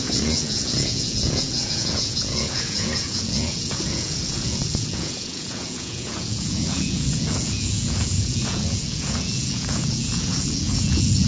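Chorus of insects droning at a high pitch with a fast, even pulse, steady throughout.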